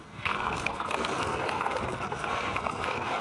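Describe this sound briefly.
A gust of wind buffeting the microphone, starting suddenly, with plastic pond liner sheeting rustling through most of it.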